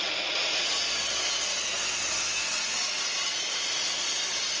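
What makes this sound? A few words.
mitre saw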